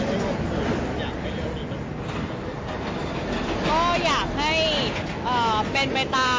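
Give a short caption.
Loud steady noise of passing road traffic.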